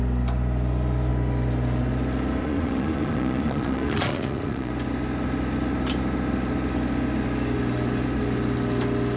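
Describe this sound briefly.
Hitachi mini excavator's diesel engine running steadily while its hydraulic arm pushes the bucket against a poplar trunk. Scattered sharp knocks and cracks come through at irregular moments.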